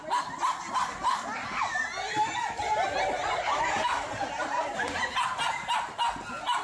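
A dog barking over and over, about three barks a second, easing off in the middle while people laugh and children chatter, then barking again near the end.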